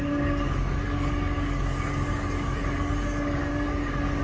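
Loader tractor's engine running, heard from inside the closed cab, with a steady hum over a low rumble that swells slightly about half a second in.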